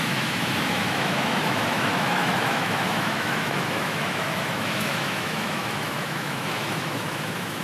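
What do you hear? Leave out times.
Steady rain falling, a constant hiss with faint scattered drop ticks.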